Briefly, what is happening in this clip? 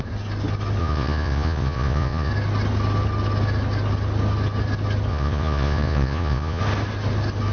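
Boat engine running steadily in the wheelhouse as the boat drives through choppy sea: a constant low hum with a wavering whine above it, and now and then a sudden knock as waves and spray hit the hull and windscreen.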